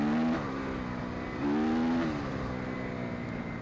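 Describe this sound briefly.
2009 TM Racing EN 250 F four-stroke single-cylinder enduro engine heard on board while riding, running at part throttle and revving up and falling back again in about half a dozen louder bursts of throttle.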